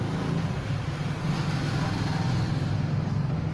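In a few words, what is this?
road traffic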